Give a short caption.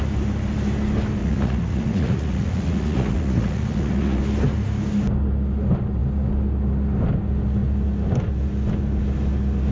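Motorboat running steadily across the water: a constant low engine drone with wind buffeting the microphone and water rushing past the hull.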